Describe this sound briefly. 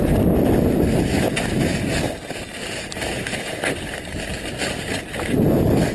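Wind buffeting a body-worn action camera's microphone as a skier runs fast downhill.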